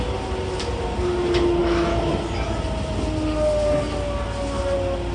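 Shin-Keisei 8800 series electric train heard from inside the car: the GTO-thyristor VVVF inverter and traction motors whine in several tones that slide slowly downward as the train slows, over a steady low rumble of the running gear.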